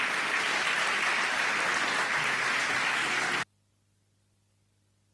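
Audience applauding, cut off suddenly about three and a half seconds in, leaving near silence with a faint low hum.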